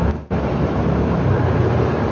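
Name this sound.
ambient noise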